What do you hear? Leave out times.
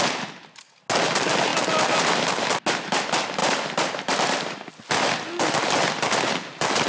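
Kalashnikov-pattern assault rifles firing in rapid automatic bursts, several guns at once.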